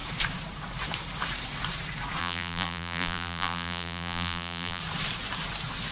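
Cabbage and sliced frankfurters sizzling in a frying pan as they are stir-fried with chopsticks. Sharp clicks come now and then as the chopsticks knock against the pan.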